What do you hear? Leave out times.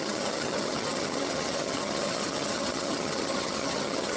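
A Massey-Harris Model 30 tractor running at PTO speed, driving a homemade wood splitter's step-up gearing and single-stage hydraulic pump: a loud, steady mechanical din with a constant whine.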